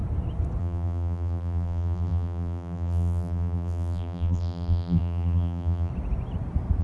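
Outdoor background: a steady low rumble, with a few short chirping bird calls about halfway through and a couple of brief faint hisses just before them.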